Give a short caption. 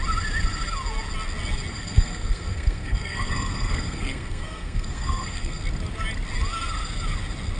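Steady wind noise on the microphone and ocean water washing around a kayak at sea.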